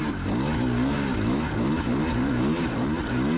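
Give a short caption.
The single-cylinder four-stroke engine of a brand-new 2021 KTM 350 XC-F dirt bike, ridden on its first run with its FMF exhaust. The revs rise and fall over and over.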